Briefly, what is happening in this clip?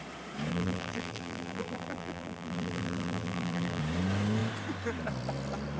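Opel Corsa's petrol engine revving up and falling back several times as the car moves off.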